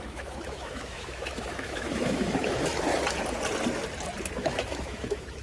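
Seawater sloshing and trickling among shoreline rocks, swelling a little about two seconds in, with a few light clicks near the end.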